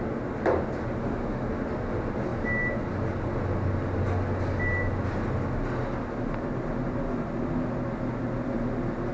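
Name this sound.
elevator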